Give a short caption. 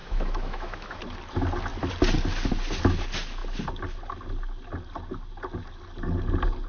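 Wind buffeting the camera microphone and water slapping against a kayak hull, a steady rumble and splashy hiss with scattered knocks and clicks.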